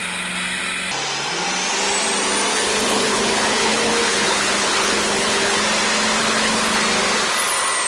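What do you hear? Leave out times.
Ford 6.7 L Power Stroke V8 turbo-diesel pickup running on a chassis dyno.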